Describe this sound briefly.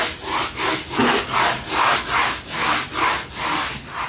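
Chalkboard being wiped by hand with a soft eraser.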